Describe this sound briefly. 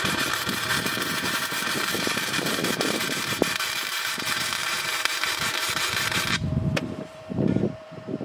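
Electric arc welding on heavy steel with a Titanium 170 welder.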